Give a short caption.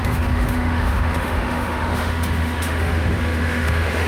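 Road traffic on a residential street.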